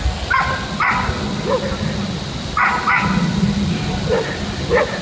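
Dog barking: about half a dozen short, high barks, some in quick pairs, heard faintly.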